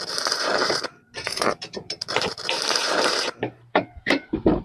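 Electric arc welding crackling in two stretches, about three seconds in all, as small wheels are welded onto a steel frame. Then several sharp metal knocks, one with a brief ring.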